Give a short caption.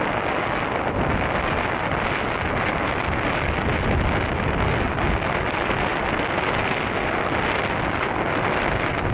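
Steady wind buffeting the microphone over rushing water and choppy waves, heard from a boat moving at speed, with gusts of low rumble.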